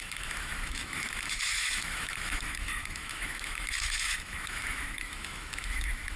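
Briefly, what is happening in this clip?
Skis hissing and swishing through deep powder snow on a fast descent, with a low rumble of wind on the microphone.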